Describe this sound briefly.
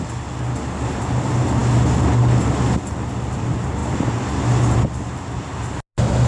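Steady low engine drone of a river cruise boat under way, with wind buffeting the microphone.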